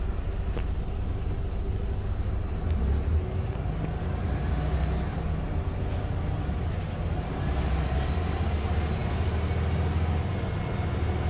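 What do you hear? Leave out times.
Scania L94UB bus's engine and drivetrain running steadily inside the passenger cabin as the bus drives along, the engine note rising and falling as it changes speed.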